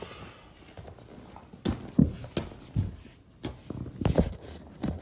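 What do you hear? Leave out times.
Irregular knocks and thumps with rustling, about eight or nine of them, from the phone being jostled and handled while it is moved about and covered.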